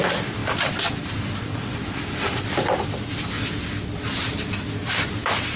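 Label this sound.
person moving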